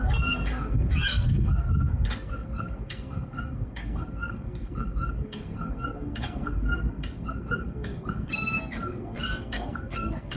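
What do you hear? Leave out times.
Cockatiel singing.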